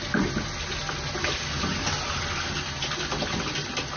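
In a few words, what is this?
faucet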